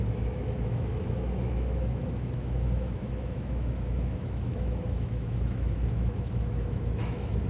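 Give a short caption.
Steady low engine rumble with a faint steady hum above it.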